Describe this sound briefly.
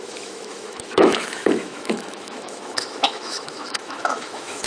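Baby's small mouth and breath noises while drinking and moving about.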